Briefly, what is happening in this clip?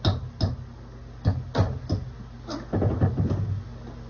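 Hand demolition of old wood.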